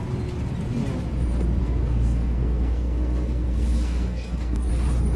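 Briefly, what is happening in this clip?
Interior of a Solaris Urbino 18 articulated city bus under way: steady engine rumble and road noise.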